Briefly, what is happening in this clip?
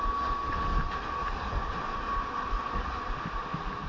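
Log flume boat floating along its water trough: steady running water and wind on the microphone.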